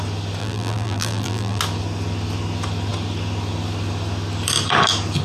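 Small clicks of a screwdriver and light handling taps as two screws are undone on an HP ProBook 440 G5 laptop, over a steady low electrical hum. A short cluster of clicks and clatter comes near the end.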